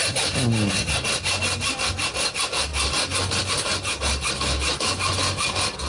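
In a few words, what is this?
hand saw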